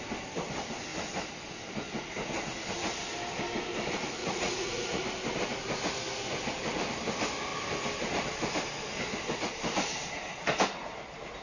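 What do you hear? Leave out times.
JR East E233 series electric train pulling out and accelerating past: its traction motors whine in tones that climb in pitch, over a growing clatter of wheels on the rails.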